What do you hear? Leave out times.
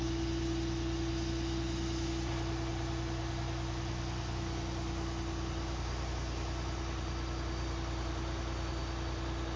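Fire truck's diesel engine running steadily at idle with a constant hum, the engine that drives the raised aerial ladder platform.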